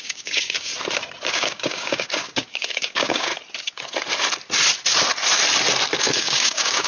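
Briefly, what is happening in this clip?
Tissue paper crinkling and rustling while a cardboard mailer box is packed and closed, with stickers peeled off their backing sheet.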